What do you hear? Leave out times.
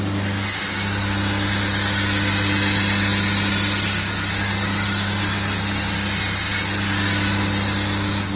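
Belt grinder running with a steady hum, while a steel shashka blade is ground against the abrasive belt in two long passes, each a loud hiss.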